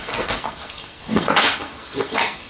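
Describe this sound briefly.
Sticks clacking and striking during live stick sparring: irregular sharp knocks, some in quick clusters.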